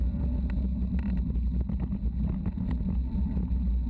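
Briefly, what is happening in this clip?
Loud, steady wind rumble on the microphone of a camera riding on a mountain bike, mixed with the rattle of tyres and frame over a rough gravel trail.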